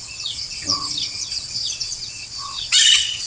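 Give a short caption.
Tropical forest ambience.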